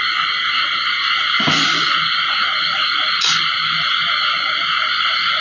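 Steady background hiss with a single sharp click about three seconds in, and a brief cut-out in the sound near the end.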